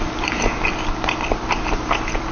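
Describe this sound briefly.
Close-miked chewing and wet mouth sounds of a person eating kimchi stew with tofu, pork belly and rice, with scattered sharp clicks and smacks. A faint steady hum runs underneath.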